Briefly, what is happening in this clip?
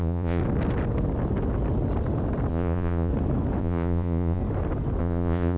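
Wind buffeting the microphone and road rumble from a car driving along a paved mountain road, with many small clicks scattered through the steady noise.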